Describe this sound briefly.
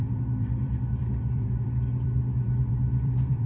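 Boeing 737-8 MAX's CFM LEAP-1B engines heard from inside the cabin while taxiing: a steady low hum with a pulsing beat.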